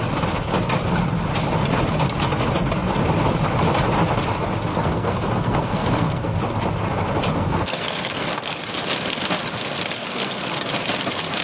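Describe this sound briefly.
Torrential rain pelting a vehicle, heard from inside it as a dense, steady downpour full of individual drop impacts.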